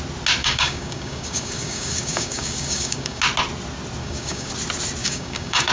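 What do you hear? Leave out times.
Foam finger dauber dabbing ink onto a small die-cut card circle.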